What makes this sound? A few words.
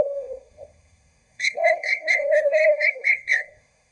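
cockatiel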